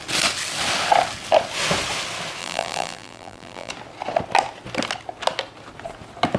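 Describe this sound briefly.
Gift wrapping paper crinkling and a cardboard gift box being handled and opened, with scattered clicks and taps.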